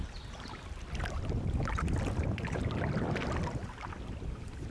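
River water splashing and lapping against a moving kayak's hull, with wind rumbling on the microphone. It grows louder for a couple of seconds in the middle.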